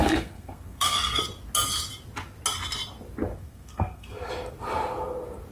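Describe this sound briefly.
Eating ramyeon from a stainless steel pot with metal chopsticks: repeated clinks and scrapes of the chopsticks on the metal pot, mixed with slurps of noodles and broth.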